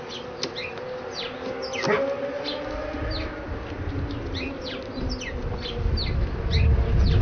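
Backyard ambience: birds chirping over and over in short, falling calls, over a steady faint drone. A couple of small clicks come from handling a hose fitting, and a low rumble builds over the last few seconds.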